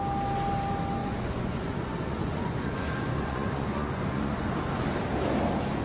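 Steady low mechanical rumble mixed with noise, the hum of a vehicle or engine, with a few faint short steady tones above it, the longest near the start.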